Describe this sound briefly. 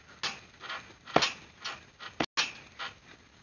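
Trampoline springs creaking and squeaking in irregular bursts as a person bounces, lands and rolls on the mat, with a few brief dropouts where the sound cuts out.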